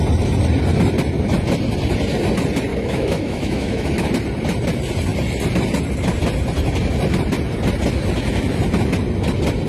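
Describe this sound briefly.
Bangladesh Railway MEI-15 diesel-electric locomotive passing close by.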